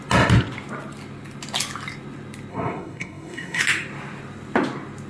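A raw egg being cracked into a glass bowl. Two sharp knocks as the shell is struck, then softer cracks and crackles about once a second as the shell is pulled apart and the egg drops in.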